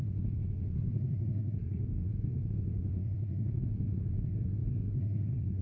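2013 Subaru Impreza WRX's turbocharged 2.5-litre flat-four engine idling, low-pitched and steady.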